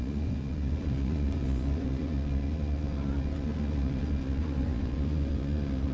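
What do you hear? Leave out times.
Boeing 757's jet engines spooling up for takeoff, heard from the passenger cabin.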